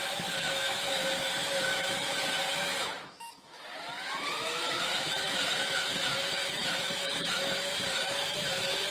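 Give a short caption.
Track drive of a 1:8 scale Caterpillar 390D model excavator running its tracks: a steady mechanical whine over the rattle of the moving track chains.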